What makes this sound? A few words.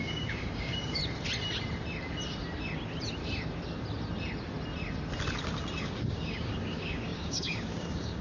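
sparrow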